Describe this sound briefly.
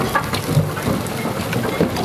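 Low rumbling from a Herrenknecht tunnel boring machine cutting through the rock just behind a shotcrete portal wall, with a steady patter of small clicks and crackles and a few sharper ticks as the concrete and loose stone crumble.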